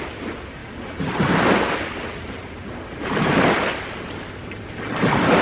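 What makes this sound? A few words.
waves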